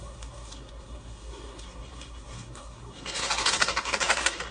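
Foil lid of a KFC dipping-sauce cup being peeled open: a dense crackling rustle lasting about a second and a half, starting about three seconds in, over a low steady hum.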